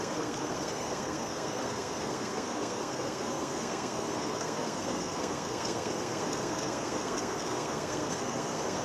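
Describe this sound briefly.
Heavy rain falling steadily in a thunderstorm downpour, an even hiss with faint scattered ticks of nearby drops.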